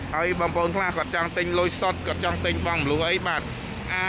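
A person speaking continuously, with a steady low hum underneath.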